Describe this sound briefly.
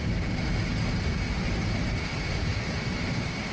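Diesel engine of a vintage Leyland double-decker bus running as the bus drives slowly past close by: a steady low rumble.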